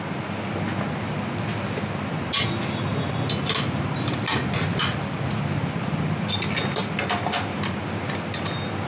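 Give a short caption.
Scattered short metallic clinks and knocks as a stand mixer's metal paddle and stainless-steel bowl are handled and scraped, over a steady low hum.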